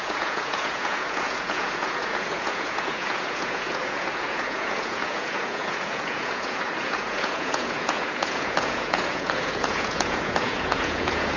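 A large crowd applauding: a steady wash of many hands clapping, which grows a little louder from about seven and a half seconds in, when single claps start to stand out.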